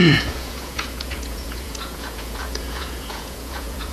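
A man clearing his throat once at the very start, followed by a few faint, scattered clicks of a computer mouse against quiet room tone.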